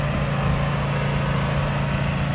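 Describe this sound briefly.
Pressure washing rig running steadily: a constant engine hum under the even hiss of water spraying from the wand.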